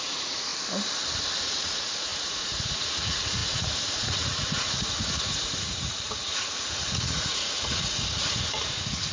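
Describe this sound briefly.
Chicken pieces sizzling as they fry in oil in a pot, stirred with a spatula that scrapes and clicks against the pot now and then. The chicken is being lightly fried until its colour changes.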